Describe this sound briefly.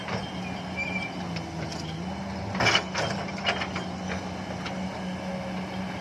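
Kobelco SK200 hydraulic excavator's diesel engine running steadily under working load, with a series of sharp clanks and knocks from the arm and bucket as it digs and swings.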